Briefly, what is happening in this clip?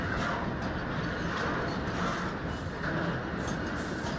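Freight train of oil tank wagons rolling past at close range: a steady rumble of steel wheels on rail, broken by irregular knocks as the wheels clatter over rail joints.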